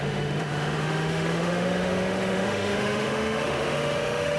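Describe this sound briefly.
2015 Yamaha R1's crossplane inline-four engine and exhaust under way, picked up by a small microphone mounted on the bike.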